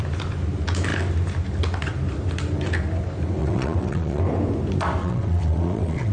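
Handling noise from a thin silicone remote-control sleeve being flexed and pulled open between the fingers: irregular light clicks and taps, the sharpest about four and a half seconds in, over a steady low hum.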